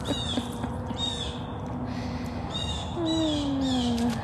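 Wild birds calling: short high chirps repeat about once a second, and from about three seconds in a low hooting call slides down in pitch for about a second.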